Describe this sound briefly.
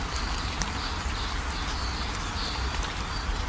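Steady hiss of falling rain.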